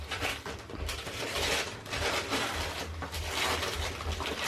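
Christmas wrapping paper being torn and crumpled off a present by hand: a run of crackly rips and rustles in several bursts, the loudest near the end.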